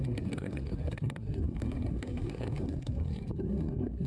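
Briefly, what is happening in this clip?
Mountain bike riding over a dirt singletrack: tyre rumble, chain and frame rattle, and wind buffeting the microphone.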